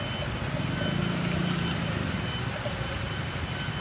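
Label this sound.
background rumble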